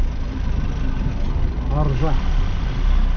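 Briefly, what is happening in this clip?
Car engine and tyre rumble heard from inside a slowly moving car, a steady low drone with faint voices now and then.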